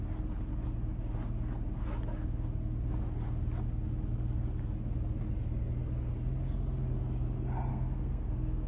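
A car engine idling steadily with a low, even hum, and a few faint clicks and knocks over it.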